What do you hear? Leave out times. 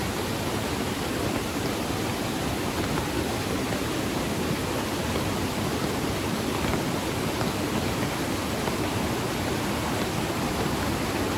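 Steady rushing of a small waterfall and the fast, muddy, rain-swollen river it pours into, running high and close to flooding.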